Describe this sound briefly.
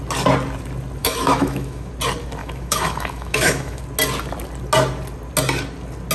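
Metal ladle stirring a large metal pot of milky macaroni soup, with many irregular clinks and scrapes of metal on metal against the pot's sides and bottom.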